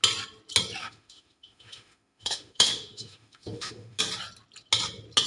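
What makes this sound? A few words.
stir-frying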